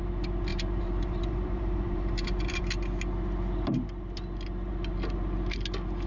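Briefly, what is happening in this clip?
A truck engine idling steadily, with scattered metal clicks and clinks from a come-along and line grip being handled and hooked onto an overhead power line.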